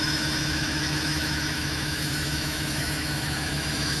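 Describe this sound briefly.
Engine running steadily at idle, a low even hum.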